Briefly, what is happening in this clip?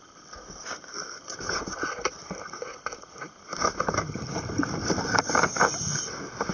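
Scuba diver's regulator breathing heard underwater: three short hissing inhalations and long rumbling, bubbling exhalations, with scattered clicks and knocks.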